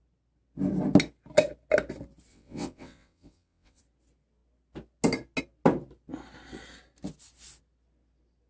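Glass jar of paint stripper being handled and tipped out: a series of clinks and knocks as the small metal model car body comes out against the glass and onto the work mat, in two bunches, about half a second in and about four and a half seconds in.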